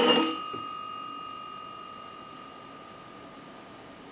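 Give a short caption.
The newly installed bell in a GTE Automatic Electric single-slot payphone ringing on a ring cycle.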